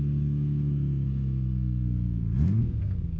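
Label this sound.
car exhaust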